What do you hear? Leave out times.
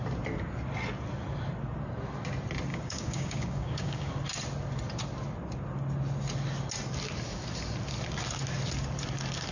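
Plastic model kit packaging crinkling and rustling as the parts are handled, with scattered light clicks and taps, over a faint steady hum.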